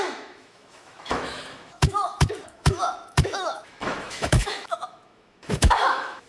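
Punches and knee strikes landing on a body, a series of about eight heavy thuds, with short gliding vocal cries from a woman after several of them and a brief lull a little after the middle.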